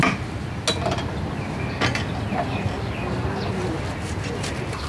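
A kitchen knife cutting through a head of broccoli and knocking on the board beneath: one sharp knock just after the start, then lighter ones about one and two seconds in. Birds call faintly in the background.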